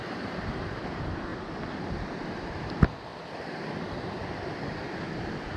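Creek water rushing steadily, with one sharp knock about three seconds in.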